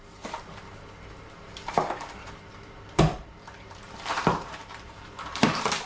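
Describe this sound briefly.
A pry bar jabbed and levered against a wooden door frame held in with filler and expanding foam.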